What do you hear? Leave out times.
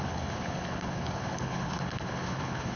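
Wood campfire crackling: scattered sharp pops and snaps over a steady low hum.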